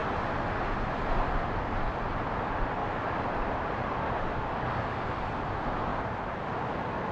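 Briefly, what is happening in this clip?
Steady outdoor traffic and street noise.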